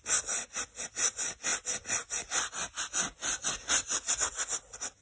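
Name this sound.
steel wool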